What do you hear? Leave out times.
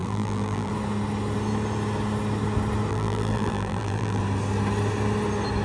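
CAT D6R XL bulldozer's diesel engine working as the machine pushes and spreads dirt.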